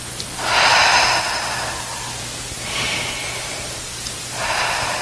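A woman taking slow, deep breaths, soft airy inhales and exhales each about a second long, the loudest about half a second in.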